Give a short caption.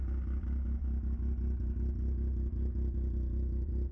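Yamaha RS Vector snowmobile's four-stroke three-cylinder engine idling steadily.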